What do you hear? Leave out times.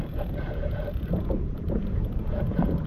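Wind rumbling on the microphone over water lapping against a fishing kayak's hull, with scattered faint short sounds.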